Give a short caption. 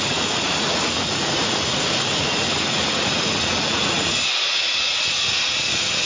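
Electric wall chaser with a dust-extraction hose running while cutting a groove into a plastered wall: a loud, steady grinding whine, with a few brief dips.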